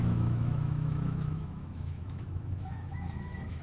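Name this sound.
rooster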